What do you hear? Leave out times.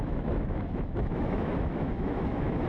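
Loud, steady wind rushing over a bicycle-mounted camera's microphone while riding at speed.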